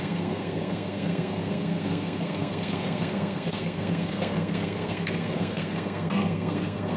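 Small detergent shear-granulator machine running with a steady electric-motor hum while freshly sheared detergent granules pour from its chute into a plastic bucket with a soft hiss. A single knock near the end.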